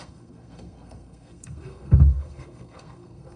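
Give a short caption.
Kitchen handling sounds.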